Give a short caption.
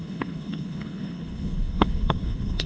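Swarm of dwarf honey bees buzzing in a steady low hum around their disturbed comb, with a few short sharp clicks and snaps.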